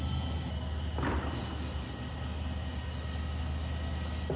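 Boeing 737 landing gear swing check: a steady low mechanical hum of the gear's hydraulic power. About a second in comes a clunk with a brief high hiss, and near the end a sharp knock.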